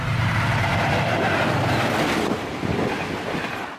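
Diesel locomotive hauling a train along the rails: a steady rumble with running noise from the wheels and track. It eases off a little about two and a half seconds in and cuts off suddenly at the end.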